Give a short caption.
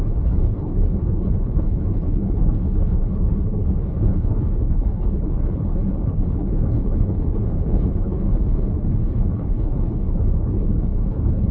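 Nissan X-Trail Hybrid cruising at expressway speed, heard from inside the cabin: a steady low road and tyre rumble that does not change.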